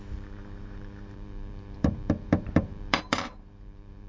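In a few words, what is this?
spoon and mug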